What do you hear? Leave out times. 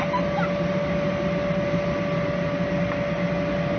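Electric inflation blower of a bounce house running with a steady, even hum. A young child's short, high vocal sounds come in a few times over it.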